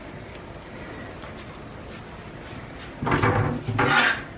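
Kitchenware being handled: after about three seconds of quiet steady background, a run of short scrapes and knocks of a pan and utensils being moved, the last one the loudest and sharpest.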